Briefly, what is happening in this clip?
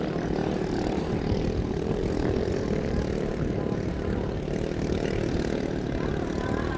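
Engines of small racing boats, built from underbone motorcycle engines, running at speed in a steady drone.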